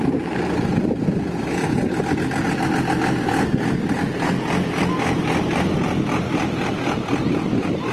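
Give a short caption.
Mitsubishi Rosa minibus engine running steadily at close range.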